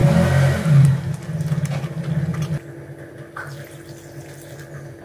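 Water being poured into a pan of thick gravy and broccoli florets.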